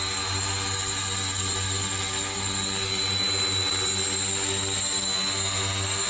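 Multirotor drone hovering: a steady propeller buzz with a low hum, and a thin high-pitched whine held over it.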